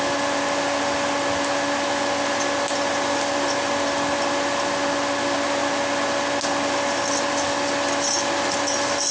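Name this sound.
bracelets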